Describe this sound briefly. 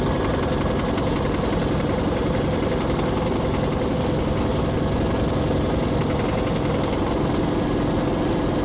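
Bell 412 helicopter in forward flight, heard inside its cockpit: steady rotor and twin-turbine engine noise with a constant high whine.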